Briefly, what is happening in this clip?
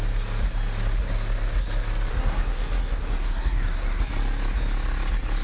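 Car-audio subwoofers in a small truck, driven by a rack of VFL amplifiers, playing deep bass at very high volume: a steady, heavy low rumble whose notes shift in pitch.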